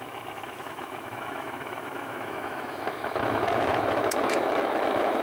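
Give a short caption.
Fireworks finale.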